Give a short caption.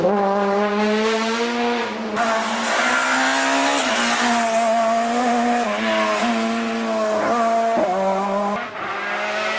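Peugeot rally cars driven hard through a tarmac bend, one after another. The engines rev up and down, their pitch rising and falling in quick steps.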